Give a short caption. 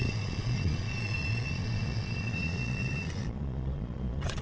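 A sustained blow into a car's ignition interlock breathalyzer, with a low hum under it and the device giving one steady high tone for the length of the blow.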